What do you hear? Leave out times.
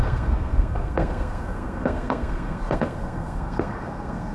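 Fireworks display.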